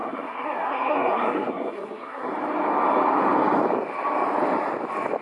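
Turbofan engines of an Embraer 175 regional jet running as it rolls out on the runway after landing, a steady jet noise with a faint whine that swells twice.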